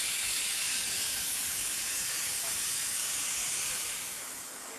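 Plasma torch of a portable CNC plasma cutter cutting steel plate: a loud, steady hiss. It fades about three and a half seconds in, and a brief sharp sound comes near the end.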